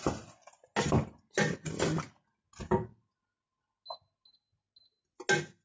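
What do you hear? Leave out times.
Wooden spoon stirring chicken pieces in a stainless steel pot.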